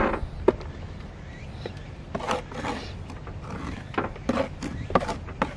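Steel plastering trowel working mortar onto metal lath on a wall: a string of irregular scrapes and sharp clicks, more frequent in the second half.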